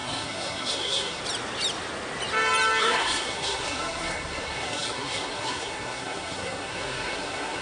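Steady low hum of city traffic with small birds chirping in quick, falling notes. About two seconds in, a vehicle horn sounds once, held for under a second.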